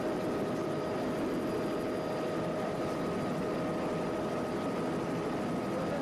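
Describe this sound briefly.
Steady engine drone of an aircraft in flight, heard from inside the cabin, with a constant high whine held over it.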